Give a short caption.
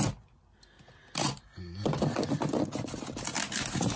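Cardboard box being cut open with a utility knife and its packaging pulled apart: scraping and crackling of cardboard and plastic.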